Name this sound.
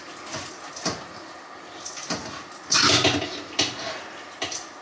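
water tap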